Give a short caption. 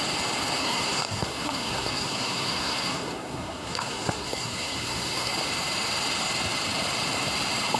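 Kayak paddling on open water: a steady rushing noise throughout, with scattered sharp knocks of paddles against the hull or water.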